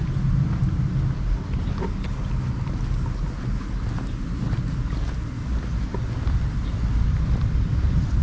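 Wind buffeting an uncovered GoPro microphone, an unsteady low rumble that swells and fades, with faint footsteps on pavement.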